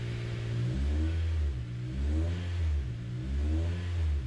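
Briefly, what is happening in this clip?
Honda Civic's K20 four-cylinder engine running just after a cold start.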